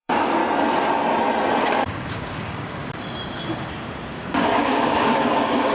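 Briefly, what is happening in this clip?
Steady sizzling and hiss of a hot dosa griddle (tawa).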